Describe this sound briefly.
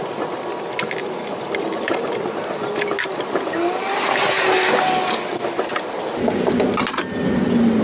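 Metal square clicking and tapping on the table saw's top and against the sled fence as it is set and handled.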